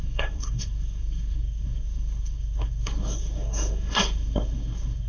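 A brush dabbing and scraping paste onto small wooden handle spacers, with light scattered clicks and taps of the spacers on a wooden board and one sharper click about four seconds in, over a low steady hum.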